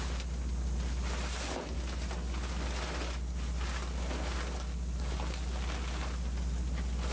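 HBM sandblasting cabinet running: a steady hiss of compressed air and abrasive sand through the blast nozzle, over a steady low hum.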